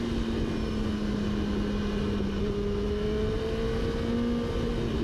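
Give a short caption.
Onboard sound of a 2008 Yamaha R1's inline-four engine at track speed, over steady wind noise on the microphone.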